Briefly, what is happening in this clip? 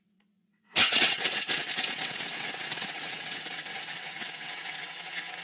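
Thermomix TM6 running at speed 10, its blades grinding pieces of dark chocolate into fine powder: a loud noisy grind full of rapid clicks.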